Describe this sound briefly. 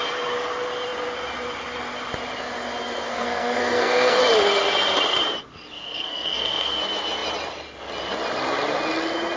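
OO gauge model Class 170 Turbostar's small electric motor whining as it runs round the track, with the wheels rattling on the rails.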